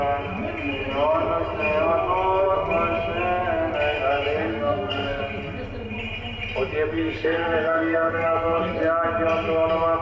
Επαρ.Οδ. Φιλώτας - Άρνισσα, Αντίγονος 530 70, Ελλάδα - Midnight Church Mass
Record by: Alexandros Hadjitimotheou
10 August 2021, 00:30